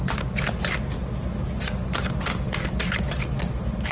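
A tarot deck being shuffled and handled by hand: an irregular run of quick, crisp card flicks and slaps, about four a second.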